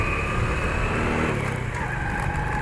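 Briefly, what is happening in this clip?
Small motorcycle engine running while riding.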